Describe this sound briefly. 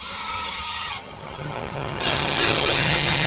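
Cordless drill driving screws through a metal hinge bracket into a wooden wall.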